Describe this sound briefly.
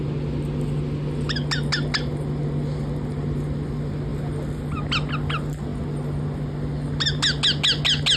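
Rose-ringed parakeets giving about half a dozen short runs of rapid chattering calls.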